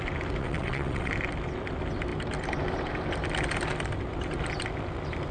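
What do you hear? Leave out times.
Steady riding noise of a Careem share bicycle rolling along a paved path: tyre and frame noise with air rushing past.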